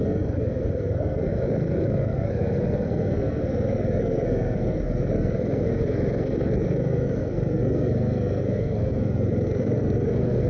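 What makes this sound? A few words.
traffic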